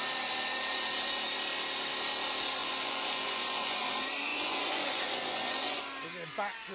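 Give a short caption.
Cordless battery chop saw with a diamond blade cutting through a brick.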